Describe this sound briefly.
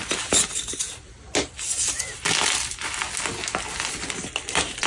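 Dyed gym chalk being crushed and crumbled.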